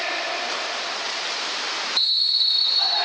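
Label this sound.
whistle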